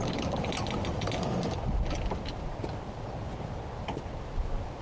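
Golf cart rolling along a cart path with a low rumble and scattered light clicks and rattles, like clubs knocking in the bag and loose parts on the cart. The clicks thin out as it goes on, with a couple of sharper knocks near the end.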